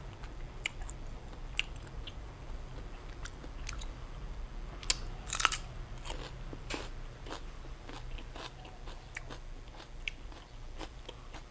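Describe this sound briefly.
Close-miked eating of large shrimp in lime-chili dressing.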